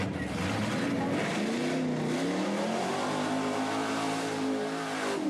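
Lifted Chevrolet Silverado mud truck's engine revving hard as it charges into a deep mud pit, climbing in pitch about one and a half seconds in and held at high revs. Mud and water spray churn under it, and the revs drop away sharply near the end.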